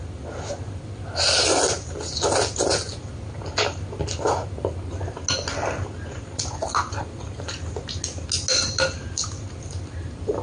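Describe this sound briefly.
Close-up mouth sounds of someone eating noodles.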